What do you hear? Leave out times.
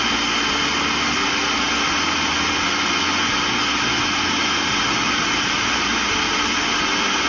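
Countertop food processor motor running steadily, its blade chopping a bowl of vegetables and crackers.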